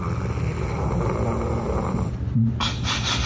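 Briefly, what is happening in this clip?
Sleeping golden retriever snoring: a slow noisy breath.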